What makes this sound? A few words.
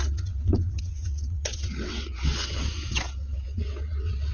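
frost scraping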